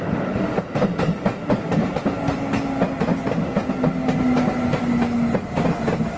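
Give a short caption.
Seibu electric commuter trains passing over a level crossing one after the other, the wheels clacking rapidly over the rail joints.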